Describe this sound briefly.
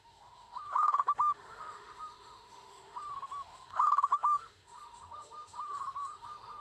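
Zebra dove (perkutut) singing.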